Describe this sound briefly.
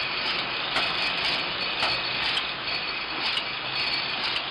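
Rotary bottled-water rinsing, filling and capping machine running: a steady mechanical din full of rapid clicking and clattering from the bottles and moving parts.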